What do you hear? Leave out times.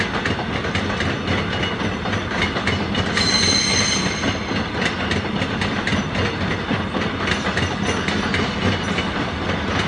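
A train running along the tracks, its wheels clicking steadily over the rail joints.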